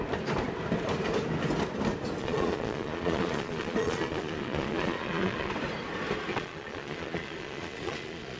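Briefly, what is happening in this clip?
Heritage train cars (a steel passenger coach, an open car and a wooden-bodied caboose) rolling past close by at low speed, wheels clicking over the rail joints with a steady rumble.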